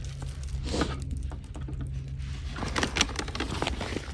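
Light ticking and tapping as a container of salt and herb seasoning is shaken over a raw bison ribeye, then pink butcher paper rustling and crinkling as it is folded over the meat, busier near the end.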